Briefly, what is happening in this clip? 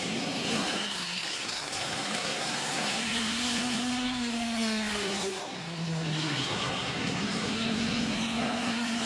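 Racing go-kart engines revving hard, several karts at once.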